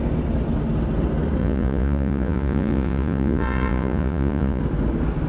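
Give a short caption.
A motorcycle being ridden at a steady pace: its engine runs steadily under a constant rush of road noise.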